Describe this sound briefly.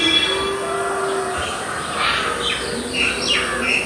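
Society finches calling.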